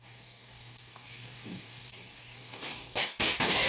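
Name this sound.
firecracker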